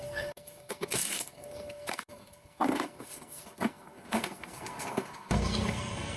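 Scattered clicks and hollow plastic knocks as a scooter's underseat storage bin is unscrewed and lifted out of the frame. A steady low hum starts near the end.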